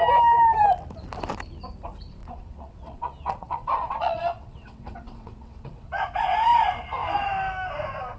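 A rooster crowing twice, once at the start and again about five and a half seconds in, each crow a long call that drops in pitch at the end, with chickens clucking in between.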